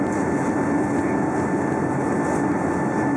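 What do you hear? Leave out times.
Steady cabin noise inside a Boeing 757-200 on final approach with flaps extended: the jet engines and rushing air make an even rumble, with two thin steady whine tones above it.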